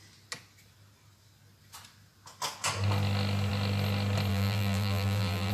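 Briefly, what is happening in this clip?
A few light clicks and knocks as a brass cartridge case is fitted into a homemade electric case trimmer.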